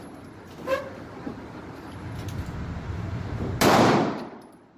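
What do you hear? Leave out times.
Three pistol shots.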